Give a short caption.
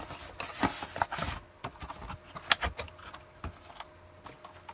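Hands opening a cardboard model-kit box and handling its paper instruction sheet: rustling, scraping and light knocks.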